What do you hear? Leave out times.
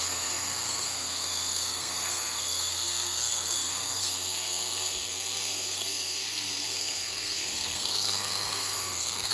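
Angle grinder running with a wire cup brush, the wire bristles scrubbing forge scale off a hand-forged steel spoon. The motor's pitch wavers as the brush bears on the metal.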